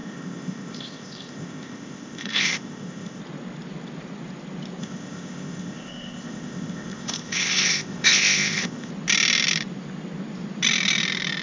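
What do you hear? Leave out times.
Monk parakeets giving harsh, grating squawks: a single call.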